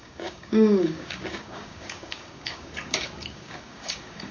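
Raw cucumber slices being bitten and chewed, a string of short crisp crunches. About half a second in, a brief loud vocal exclamation falls in pitch.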